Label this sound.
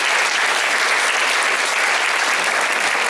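applause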